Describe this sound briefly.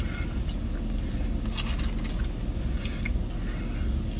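A person chewing and eating loaded fries with bacon and cheese sauce, with small wet mouth sounds and soft clicks over a steady low hum.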